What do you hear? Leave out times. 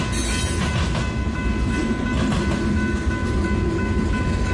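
Freight cars rolling past, their wheels clacking and banging over the railroad diamond crossing.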